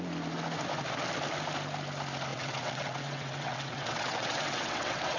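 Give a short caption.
Nissan Patrol 4x4's diesel engine running steadily under load through deep mud ruts, with the tyres churning and splashing mud and water.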